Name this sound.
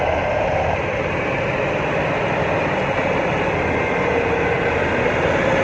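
truck engine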